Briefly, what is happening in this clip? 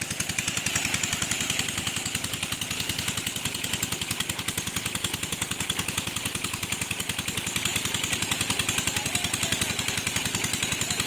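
A 16 hp single-cylinder Peter diesel engine running steadily with an even, rapid firing beat, belt-driving a tubewell water pump under load.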